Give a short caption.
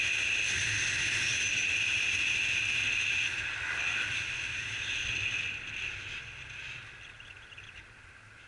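Wind rushing over the microphone of a Honda CBR125 motorcycle on the move, with its small single-cylinder engine running beneath.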